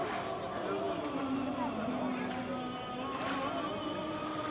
Soundscapes > Urban
Night muslim prayer by the Bosporus in Istanbul
04/08/25 - Istanbul, Bosporus Night muslim prayer recorded on the banks of Bosporus. Loud ship in the middle of recording. Chatting in the background Zoom H2N
boat, istanbul, muslim, night, prayer, water